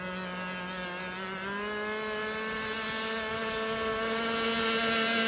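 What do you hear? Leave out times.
Gas two-stroke engine of a large RC speedboat running at speed with a steady high-pitched drone.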